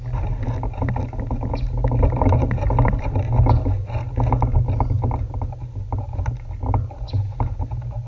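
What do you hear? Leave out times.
Low wind rumble on a handlebar-mounted action camera's microphone, with scattered clicks and knocks.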